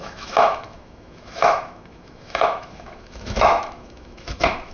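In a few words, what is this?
knife chopping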